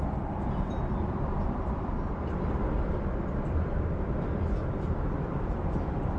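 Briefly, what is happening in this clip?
Steady, low cabin noise of a jet airliner in flight: an even drone of engines and airflow.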